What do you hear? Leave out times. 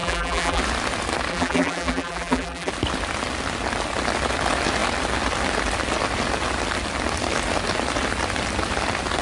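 Steady rain falling on alley pavement and surfaces.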